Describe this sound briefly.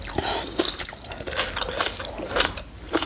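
A person chewing and crunching mouthfuls of spicy green papaya salad (som tam) with raw vegetables, in a dense run of short, quick crunches and mouth clicks.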